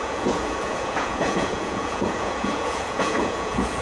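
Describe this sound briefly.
Running sound of a KiHa 100 diesel railcar heard from inside the cab: a steady drone from the engine and running gear.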